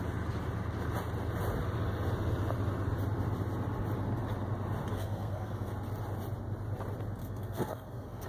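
A vehicle engine idling steadily with a low hum, under a rustling noise and a few knocks from the phone moving about in a shirt pocket.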